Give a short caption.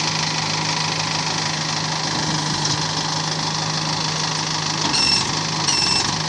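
Mahindra EarthMaster SX backhoe loader's diesel engine idling steadily, freshly started.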